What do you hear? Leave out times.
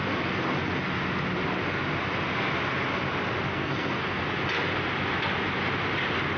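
Rotary piling rig's diesel engine and hydraulics running steadily, a constant low drone, with a few short clicks and knocks as the muddy drilling bucket works.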